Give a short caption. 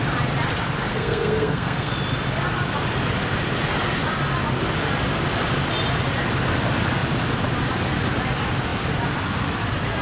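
Steady city street traffic noise, mostly low, with voices mixed in.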